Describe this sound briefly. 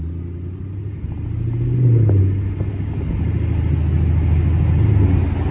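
Semi truck's diesel engine running with a low rumble.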